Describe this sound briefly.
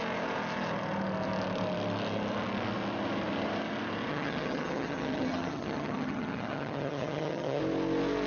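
Several hobby-class race pickup trucks running hard together, their engines rising and falling in pitch over and over as they come past and pull away around the track.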